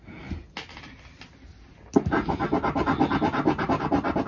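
Scratch-off lottery ticket being scratched with a handheld scratcher tool: rapid, even back-and-forth scraping strokes, several a second, starting about two seconds in after a few faint taps from the card being set down.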